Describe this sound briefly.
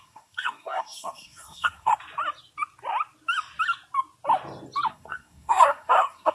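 Pinscher puppy about four weeks old whimpering.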